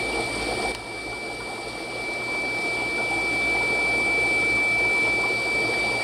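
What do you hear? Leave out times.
Aquarium pump running steadily with a rush of moving water, over a low hum and a constant high-pitched whine.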